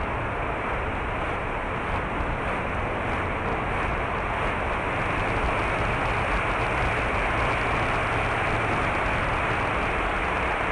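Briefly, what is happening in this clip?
Steady road noise of a car travelling on an expressway: a continuous low rumble of tyres and wind.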